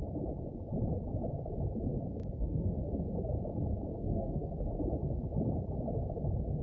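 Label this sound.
underwater ambience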